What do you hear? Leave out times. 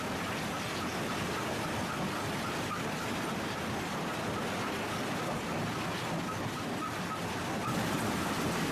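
Lippmann 3862 single-toggle jaw crusher running and crushing rock: a loud, dense rattling and grinding din of stone in the jaws over the drone of the machine.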